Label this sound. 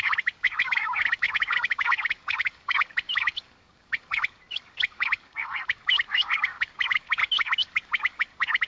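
quail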